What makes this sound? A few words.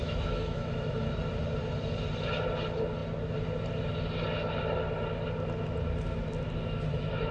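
engine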